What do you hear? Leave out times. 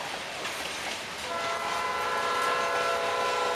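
Norfolk Southern freight cars rolling past with a steady rumble and clatter of wheels on rail.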